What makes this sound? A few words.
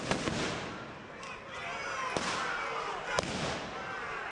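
explosion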